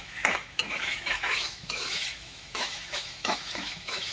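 A spatula stirring and scraping a thick tomato masala around a frying pan, with irregular scrapes and taps against the pan several times a second. Under the strokes the masala sizzles softly in its oil.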